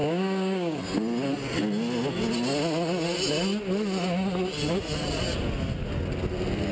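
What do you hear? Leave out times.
Yamaha YZ125 two-stroke single-cylinder motocross engine revving hard, its pitch rising and falling many times as the rider opens and closes the throttle through the gears, heard from the rider's helmet.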